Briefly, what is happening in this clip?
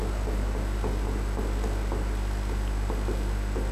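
Steady low electrical hum, with faint irregular scratches and taps of a pen writing on a board.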